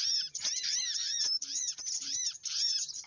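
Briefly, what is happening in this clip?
Noisy, busy chattering of small songbirds: a dense stream of rapid, high-pitched twittering notes, overlapping without pause.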